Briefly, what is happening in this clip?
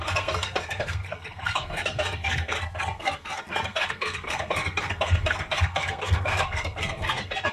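Ratchet wrench clicking in long runs as the bumper's mounting bolts are loosened, with rubbing and handling of the metal bracket.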